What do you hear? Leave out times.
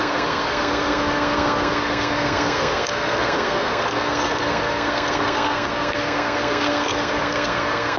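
Snap ring pliers and a screwdriver working a lock ring inside a cast transfer case, giving scattered light metallic clicks and scrapes.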